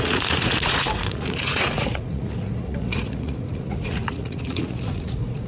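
Clear plastic bag of decorative paper shred crinkling as it is handled, for about the first two seconds; then a few light clicks.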